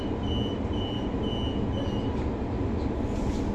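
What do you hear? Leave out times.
Inside a Transperth B-series electric train pulling away.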